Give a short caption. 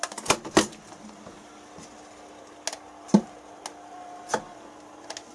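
Märklin E19 H0 model electric locomotive, in factory-original state, running light on metal M-track.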